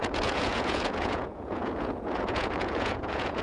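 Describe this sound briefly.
Steady wind rushing over the microphone of a phone carried on a moving vehicle, with road and engine noise underneath.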